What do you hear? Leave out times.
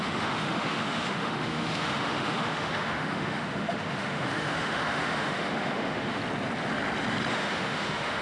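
Steady outdoor wind and water noise, with a faint low steady hum underneath.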